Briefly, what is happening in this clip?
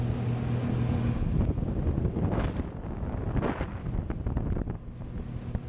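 Twin outboard motors running at speed, a steady low drone under heavy wind noise on the microphone and the rush of spray off the hull.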